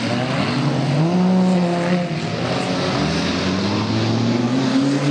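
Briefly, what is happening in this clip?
Engines of several stock-class demolition derby cars revving hard, their pitch rising and falling over and over as they accelerate and back off, several at once.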